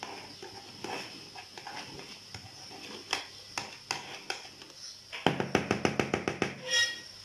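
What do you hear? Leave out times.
Electric hand mixer running.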